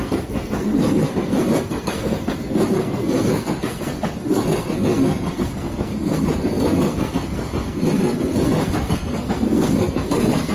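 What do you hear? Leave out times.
Container wagons of a freight train rolling past, steel wheels clattering over rail joints in a steady repeating rhythm.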